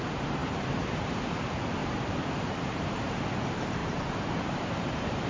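Fast creek current rushing past, a steady even wash of water noise.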